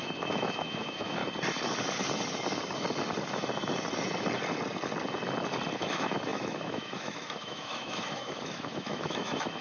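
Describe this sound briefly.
Bench drill press running with a steady motor whine while its long twist bit bores a deep hole into a thick block of wood, chips churning out of the hole.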